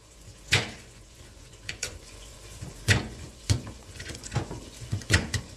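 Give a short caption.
Kitchen clatter: utensils knocking and scraping against pots and dishes.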